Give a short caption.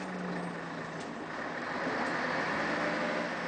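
Inside a 1996 Scania CN113CLL city bus under way: its diesel engine and drivetrain run with steady whining tones, the drive-axle whine this bus is known for.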